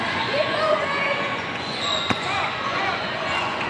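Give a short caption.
Basketball being dribbled on a hardwood court, with sneakers giving short high squeaks several times, under the indistinct chatter of many voices in a large hall.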